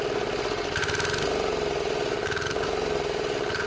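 Small single-cylinder air-cooled diesel engine running steadily on hydrodiesel fuel, its speed wavering slightly, with short bursts of harsher clatter about once every second and a half.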